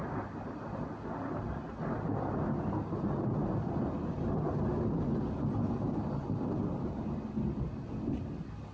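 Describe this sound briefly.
Thunder.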